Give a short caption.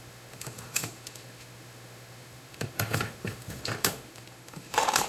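Metallic clicks and clinks of brass .45 Auto cases being handled on the shell plate of a Hornady Lock-N-Load AP progressive reloading press.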